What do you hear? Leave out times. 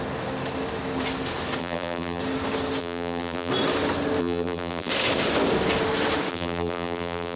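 Liebherr R 946 crawler excavator at work: diesel engine running steadily with a hydraulic whine, broken by a few sharp knocks.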